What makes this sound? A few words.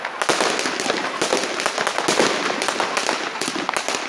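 fireworks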